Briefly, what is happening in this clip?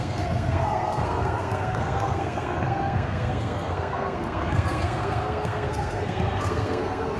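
Basketball being dribbled on a hardwood gym floor during a game, the bounces ringing out in a large gym over the voices of players and spectators calling out.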